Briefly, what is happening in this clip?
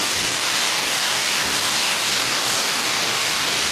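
Steady rushing of falling water from a waterfall and a stream cascading over rocks.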